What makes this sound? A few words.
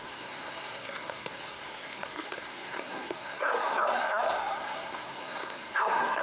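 dog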